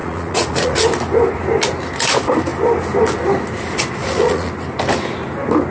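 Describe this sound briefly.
Fresh ti leaves being split and torn into strips by hand.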